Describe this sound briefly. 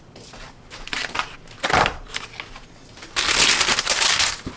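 Kitchen handling sounds.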